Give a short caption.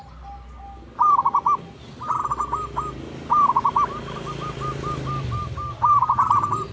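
Zebra doves (perkutut) cooing.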